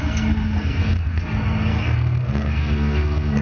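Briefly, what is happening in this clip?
Supercharged V6 engine of a Holden Gemini heard from inside the cabin under hard acceleration, its revs rising and dropping several times as it is driven up the course.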